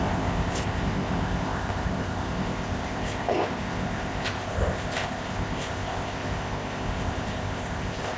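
Steady low hum of restaurant kitchen machinery, with a few faint clicks and knocks.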